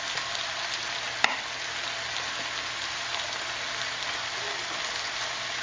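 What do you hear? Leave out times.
Diced vegetables sizzling steadily in olive oil in a pot while a wooden spatula stirs and scrapes them, with a few sharp knocks of the spatula against the pot.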